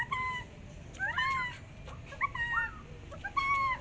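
Cat meowing: short high calls, each rising then falling, in four bouts, with a pair overlapping in the second bout.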